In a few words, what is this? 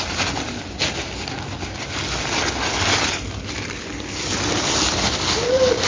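paper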